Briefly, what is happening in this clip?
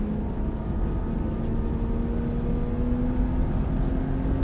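BMW E36 325i's inline-six engine pulling hard under acceleration, its pitch climbing slowly as the car gathers speed, heard from inside the cabin over heavy road and wind noise.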